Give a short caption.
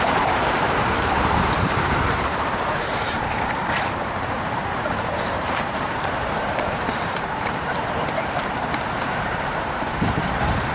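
Mexican free-tailed bat colony chattering in its roost under a highway bridge: a steady high-pitched chatter of many calls, which signals the bats are getting ready to fly out.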